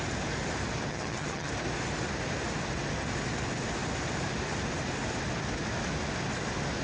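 Steady rushing of a creek's flowing water, an even hiss that does not change.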